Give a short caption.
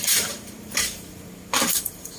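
Hands handling a paper-wrapped foam bouquet core and small tools.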